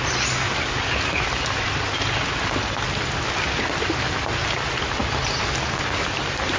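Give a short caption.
Steady rain falling through tree foliage, with frequent sharp, irregular drop hits.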